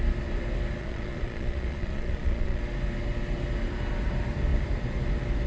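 Steady low rumble and hum of an underground subway station's background noise, with a faint steady tone running through it and no distinct events.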